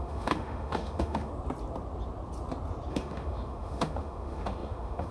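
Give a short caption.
Footsteps on old wooden boardwalk planks: irregular clicks and creaks of the boards underfoot.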